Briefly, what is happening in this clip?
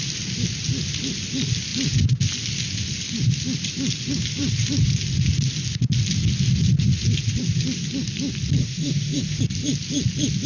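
Great horned owl hooting.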